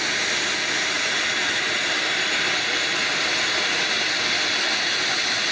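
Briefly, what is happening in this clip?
Aircraft turbine engines running with a steady loud rushing whine.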